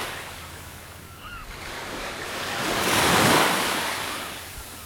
Trégastel, Bretagne, France. - quiet waves [Grève blanche]
Tregastel, Grève blanche.Ambiance très calme sur la plage, quelques voix et mouettes.Petites vagues.
Tregastel, Grève blanche.Very quiet ambiance on the beach.Soft waves.Somes voices and seagulls
5 August, 11:50